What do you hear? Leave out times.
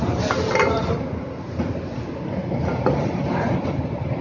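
Food frying in a pan on the stove over a steady low rumble.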